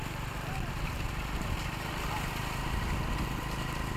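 An engine running steadily over a low rumble, with no clear change.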